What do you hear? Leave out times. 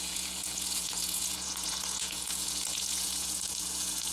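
Battered shrimp deep-frying in a miniature clay pot of hot oil.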